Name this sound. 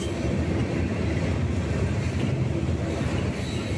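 freight train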